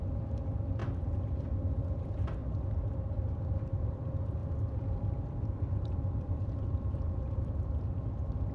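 Great Lakes freighter's machinery running as it passes: a steady low rumble with a constant hum over it, and a couple of faint clicks about a half and two seconds in.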